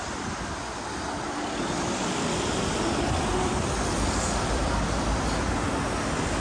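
Road traffic noise, growing gradually louder over several seconds as vehicles approach.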